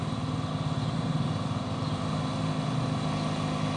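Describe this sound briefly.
Two garden tractors running flat out in a drag race, a rat-rod garden tractor and a Jacobsen 14 HP, their engines growing louder as they come up the lane.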